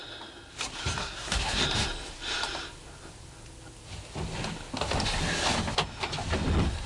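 Hushed breathing and rustling movement of hunters inside a hunting blind, in two irregular spells with low thumps of handling noise.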